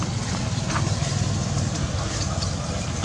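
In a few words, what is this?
monkey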